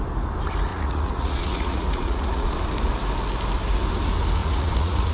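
Whole brook trout frying in coconut oil in a skillet over a stove burner: a steady sizzle and hiss that grows a little stronger about a second in, over a low rumble.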